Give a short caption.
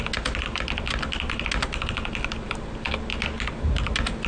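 Typing on a Drevo Gramr 84 mechanical keyboard fitted with linear Kailh Box Dark Yellow switches lubricated with a mix of Permatex and Steren lim-lub: keys clacking in quick runs of strokes with short pauses between them.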